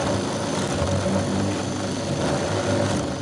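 Porter-Cable cordless drill spinning a paddle bit, boring a counterbore into a wooden board with a steady motor whine and the scraping of the cutting bit.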